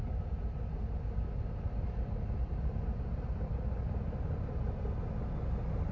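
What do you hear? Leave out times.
Heritage diesel train running on the line, a steady low rumble that grows gradually louder.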